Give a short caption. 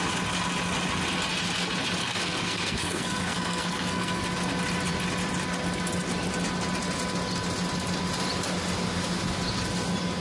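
A continuous drum nut-roasting line with a fan-cooled conveyor belt running: a steady mechanical whir and hum with a constant motor whine.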